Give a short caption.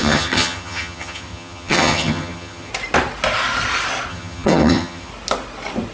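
A spoon clinking and scraping against a glass bowl as oats, whey protein and cocoa powder are stirred together, in many separate knocks and clicks.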